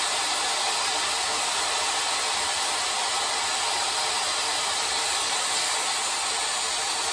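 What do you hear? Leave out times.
Portable jobsite table saw.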